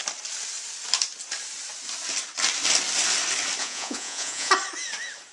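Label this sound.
packing paper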